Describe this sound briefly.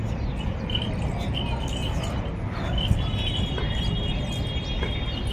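Birds chirping.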